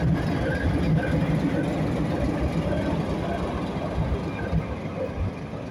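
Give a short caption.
Two ČKD T435 diesel locomotives running under power as they haul a passenger train past.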